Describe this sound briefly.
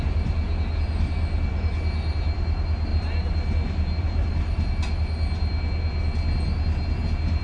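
Indian Railways passenger coaches rolling slowly past, a steady low rumble with thin high squealing tones from the wheels and occasional faint clicks.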